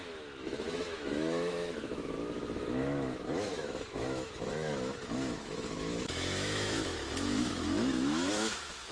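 Enduro motorcycle engine revving up and down in quick repeated surges, its pitch rising and falling about once or twice a second, with a sharper rise and drop near the end.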